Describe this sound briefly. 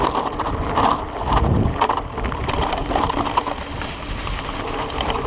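Canyon Grand Canyon CF mountain bike riding fast down a rough gravel and leaf-strewn trail: tyres crunching over stones, with a constant clatter of the bike rattling over bumps and a low rumble of wind on the handlebar-mounted microphone.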